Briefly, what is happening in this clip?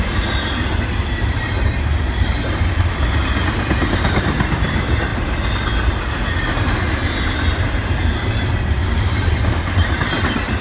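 Double-stack intermodal container freight cars passing close by at speed: a steady rolling rumble with regular clickety-clack of the wheels over the rail joints.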